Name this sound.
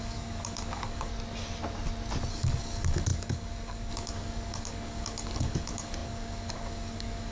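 computer mouse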